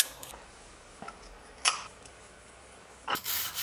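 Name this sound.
hacksaw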